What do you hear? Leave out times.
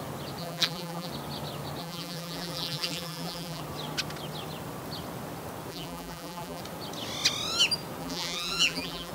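Small songbirds calling: scattered short high chirps over a quiet background.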